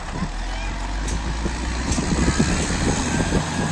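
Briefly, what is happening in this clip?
Caterpillar 120K motor grader's diesel engine running as it works the ground.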